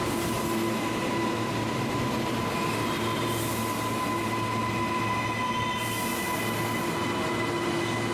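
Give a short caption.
Electric suburban multiple-unit train running slowly along a curved platform track in a covered station, its wheels squealing in several steady high tones.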